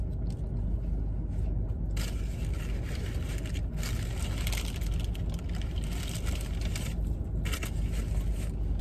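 Paper sandwich wrapper crinkling and rustling in the hands in three bursts, the longest from about two to six and a half seconds in. Under it runs the steady low rumble of a car cabin.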